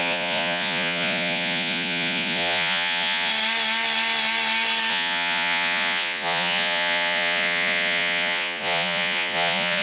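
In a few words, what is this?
chainsaw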